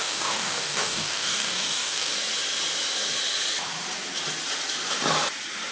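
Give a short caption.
Battery-powered Plarail toy trains running on plastic track: a steady, high whirring hiss of their small motors and wheels.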